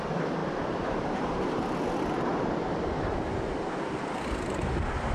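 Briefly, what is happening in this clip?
Mountain bike riding along a trail: a steady rush of tyre and wind noise on the microphone, with a few sharp knocks and rattles from the bike over bumps.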